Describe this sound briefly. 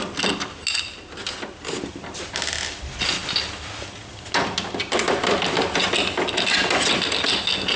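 Screwdriver backing out the screws in the plastic rear cover of a Brother HL-1110 laser printer.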